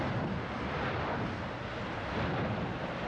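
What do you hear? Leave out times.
Jet engines of a Boeing 737-800 on final approach, gear down.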